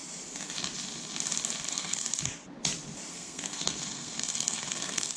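High-voltage Jacob's ladder arc buzzing and crackling between two upright wire rods. The buzz swells as the arc climbs, cuts out for a moment about two seconds in as the arc breaks at the top, and restrikes at once.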